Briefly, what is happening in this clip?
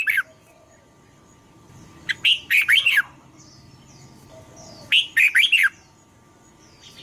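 Red-whiskered bulbul singing.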